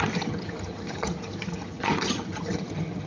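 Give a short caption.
Stick blender motor running at a steady pitch, blending chopped garlic and ginger with oil and water into paste.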